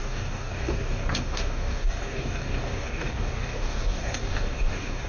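Nissan Patrol idling with a steady low rumble, with a few sharp clicks and knocks from hands on the door trim and the rear door, the loudest near the end.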